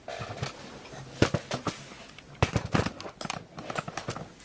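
A taped cardboard parcel being handled and set down on a bed: a run of sharp knocks, taps and crackles of cardboard and packing tape.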